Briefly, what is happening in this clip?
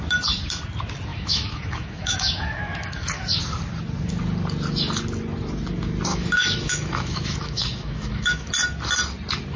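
A metal spoon clinking against a glass bowl in a few sharp strikes while scooping chili dip, among close-up chewing and mouth sounds of eating. A steady low hum runs underneath.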